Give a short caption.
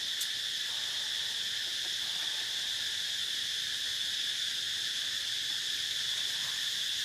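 Steady, high-pitched chorus of forest insects droning without a break.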